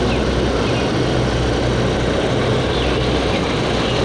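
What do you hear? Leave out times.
Steady wind noise and outdoor ambience on the water.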